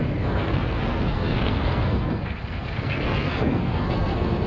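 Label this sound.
wind noise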